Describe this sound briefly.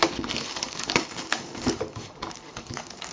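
Plastic shrink wrap crinkling and tearing as it is cut and pulled off a cardboard box, with sharp taps and knocks from the box and cutter being handled.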